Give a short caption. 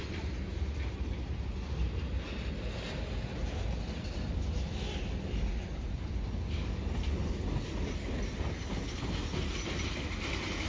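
Freight cars of a Great Lakes Central Railroad train rolling past close by.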